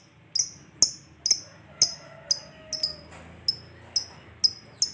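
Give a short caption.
Lovebird chattering.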